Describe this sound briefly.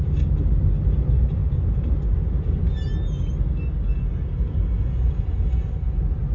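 Steady low rumble of a car driving at highway speed: tyre and engine noise.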